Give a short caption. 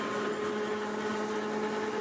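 Kotoden 5000-series electric car No. 500 running along the track, heard from inside the car: a steady whine from its nose-suspended traction motors and gears over the rumble of wheels on rail.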